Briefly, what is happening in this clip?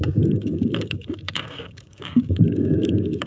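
Muffled underwater sound of a camera moved through shallow seawater: water rushes and sloshes against it in irregular low bursts, with a few sharp knocks.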